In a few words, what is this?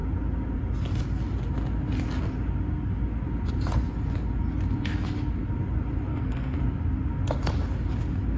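paper pages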